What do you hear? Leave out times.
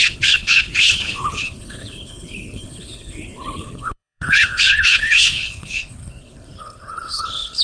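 Small birds chirping.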